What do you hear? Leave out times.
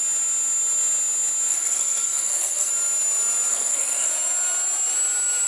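RC F-35B model jet flying in transition with a steady high-pitched engine whine. The sound sweeps up and down as the aircraft passes and turns overhead.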